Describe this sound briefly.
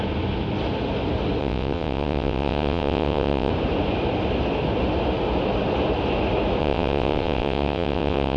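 Steady running noise inside the cabin of an E5 series Shinkansen car at speed: an even rumble and rush from the wheels, rails and air.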